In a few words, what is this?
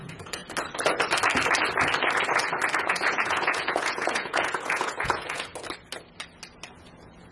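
applause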